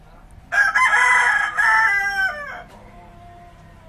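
A rooster crowing once: a loud call of about two seconds that starts just under a second in and drops in pitch at the end.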